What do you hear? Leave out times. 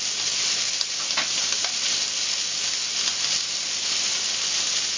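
Cubed pork belly frying in a frying pan: a steady sizzle.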